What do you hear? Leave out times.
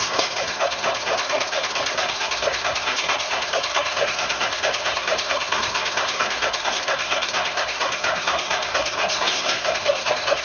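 Old engine-driven rock crusher running and crushing rocks: a fast, steady mechanical knocking.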